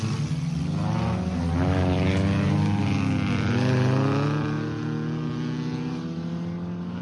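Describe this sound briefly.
Several old banger race cars with their engines revving hard, the pitch of each engine climbing and dropping through the gears as they race past.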